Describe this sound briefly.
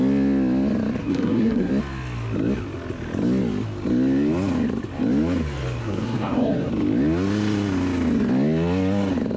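KTM dirt bike engine riding snowy single track.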